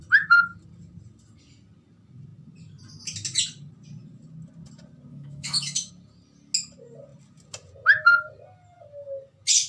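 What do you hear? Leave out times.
Birds calling.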